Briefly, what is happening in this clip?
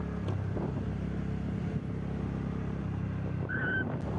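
Motorcycle engine running while riding, a steady low engine note that shifts in pitch a few times with changes in throttle.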